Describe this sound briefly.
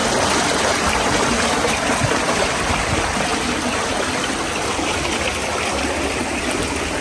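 Water rushing steadily along a narrow stone-lined channel beside the street, an even splashing flow.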